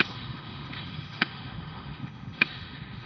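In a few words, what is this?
footsteps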